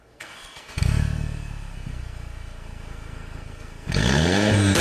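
Mercedes-Benz W204 C250's turbocharged four-cylinder engine starting about a second in through an aftermarket valved quad-tip exhaust, flaring then settling to a steady idle. About four seconds in, with the exhaust valves open, it is revved up, rising in pitch and much louder, with a second louder rev just at the end.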